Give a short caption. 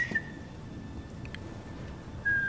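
A person whistling a short two-part signal call.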